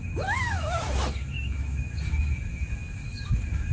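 A drawn-out animal call, about a second long, rising and then falling in pitch, early on over a steady low rumble.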